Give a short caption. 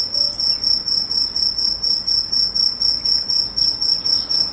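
Cricket chirring: one high, steady pitch pulsing rapidly and evenly.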